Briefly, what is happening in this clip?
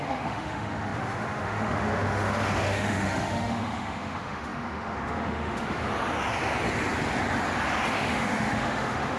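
Road traffic: vehicles passing one after another.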